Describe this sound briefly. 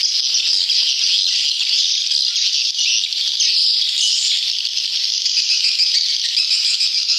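Recorded swiftlet calls: a dense, unbroken chorus of high, rapid chirping twitters, the kind of lure sound played from swiftlet houses to attract nesting birds.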